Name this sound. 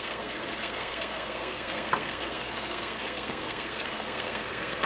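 frying food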